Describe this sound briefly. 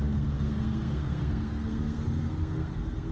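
Road vehicle engines running at low revs as they move off through a town junction, a low rumble with engine notes that slowly fades away.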